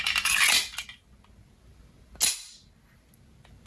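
Magazine pushed into the grip of a Smith & Wesson 1911 and seated, a quick rattle of metal clicks, then about two and a half seconds in the released slide snaps forward with one sharp clack, chambering a dummy .45 ACP round from slide drop.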